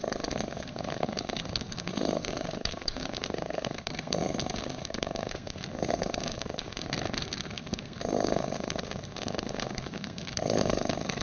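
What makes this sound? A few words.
cat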